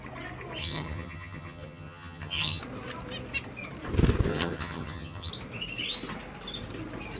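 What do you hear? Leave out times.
Canary bathing in a shallow water dish.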